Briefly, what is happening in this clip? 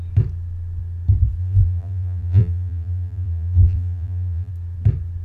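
Computer mouse clicks as points are picked and dragged on screen.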